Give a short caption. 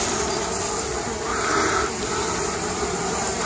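Honeybees buzzing at the hive entrance.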